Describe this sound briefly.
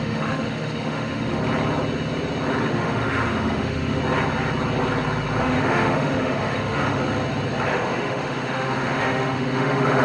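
North American B-25 Mitchell bomber flying overhead, its two Wright R-2600 radial engines giving a steady propeller drone with a pulsing beat.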